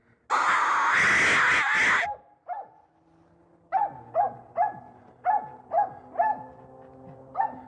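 Coonhound barking steadily at a treed raccoon, about two barks a second, starting about three and a half seconds in. Before the barking, a loud burst of noise about half a second in lasts about a second and a half.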